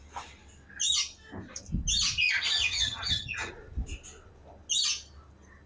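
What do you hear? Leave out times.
African grey parrots calling in short, high squawks and chirps that come in several clusters, with a couple of dull knocks in between.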